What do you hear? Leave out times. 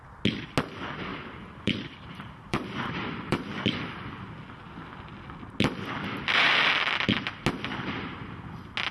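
Black Cat 'Jorge' 25-shot firework cake firing.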